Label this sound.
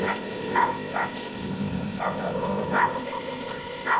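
dog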